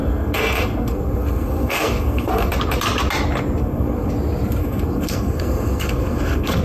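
Irregular small clicks and taps, a few seconds apart with a quick cluster about three seconds in, from hands and small tools handling the parts of a cassette deck's tape transport.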